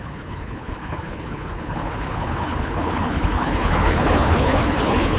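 A car passing close on the street, its engine and tyre noise building up over a few seconds and staying loud near the end.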